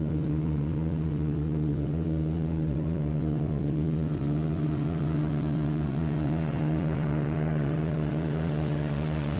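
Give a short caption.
An engine running steadily at a constant speed, a droning hum that neither revs nor changes.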